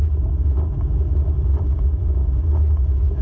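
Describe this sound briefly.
Car driving on a wet road, heard from inside through a waterproof camera housing: a steady, muffled low rumble of engine and tyres.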